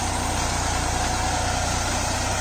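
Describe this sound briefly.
Deutz-Fahr Agromaxx 4055E tractor's diesel engine running steadily while pulling a rigid cultivator through dry field soil.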